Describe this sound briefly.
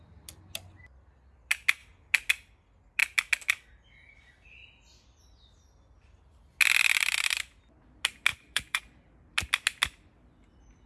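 Homemade wooden select-fire rubber band gun with a rotating star wheel, clicking and snapping as its mechanism releases bands.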